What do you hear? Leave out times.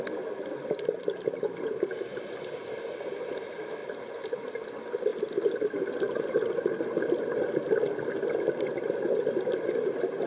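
Underwater rush and bubbling from a scuba diver's regulator breathing.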